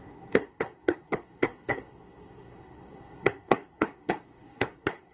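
Immersion blender's metal blending head rapped against the rim of a glass mason jar to knock off clinging mayonnaise: sharp knocks about four a second, a run of six, a pause of over a second, then two runs of four.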